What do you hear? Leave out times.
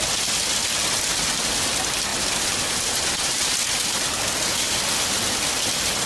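Steady rain falling, a dense hiss of drops that swells and eases several times.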